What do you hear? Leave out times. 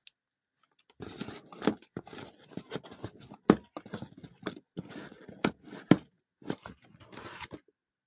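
Scissors cutting and pulling at the plastic twine tied around a cardboard box, with a few sharp snips among scraping and rustling.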